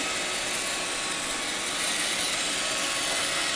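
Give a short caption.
iRobot Roomba 560 robot vacuum running while it cleans the floor: a steady, even whir.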